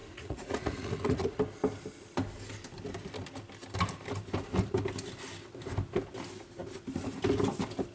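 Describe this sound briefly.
Irregular clattering, knocking and rattling of a turntable's plastic base and housing being handled and fitted back together, over a faint steady hum.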